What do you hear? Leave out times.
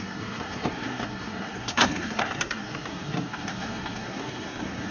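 7¼-inch gauge miniature train running along its track: a steady rumble of wheels on rail, broken by scattered sharp clicks and clacks.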